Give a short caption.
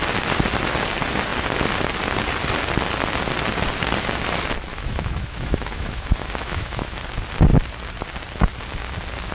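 Surface noise of an old film print's soundtrack as blank leader runs.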